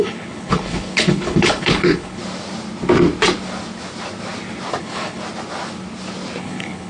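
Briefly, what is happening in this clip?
A kitten's paws and claws scrabbling on a wooden floor and batting at a cardboard box.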